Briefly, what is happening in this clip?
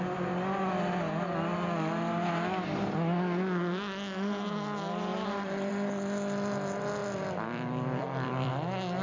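Race car engines on a dirt autocross track, revving hard, their pitch climbing and falling over and over through gear changes and corners.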